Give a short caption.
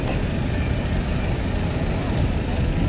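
Steady low rumble of a passenger ferry's engines as it manoeuvres to berth.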